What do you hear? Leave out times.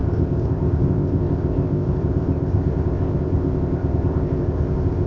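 Steady drone of a Dash 8-400's turboprop engines and propellers inside the cabin next to the wing, on final approach with the landing gear down. A strong low hum carries several steady higher tones above it.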